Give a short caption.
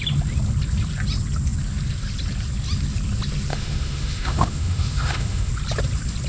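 Water splashing and sloshing as a man wades through a shallow, weed-choked marsh dragging a plastic kayak, the hull brushing through water hyacinth and grass.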